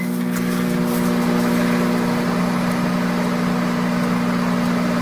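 Galanz microwave oven beeping once as it is started, then running with a steady hum.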